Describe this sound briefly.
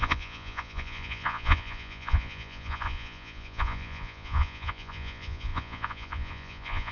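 Mountain bike rolling down a rocky dirt trail: scattered knocks and clicks from the bike rattling over stones, over a low rumble.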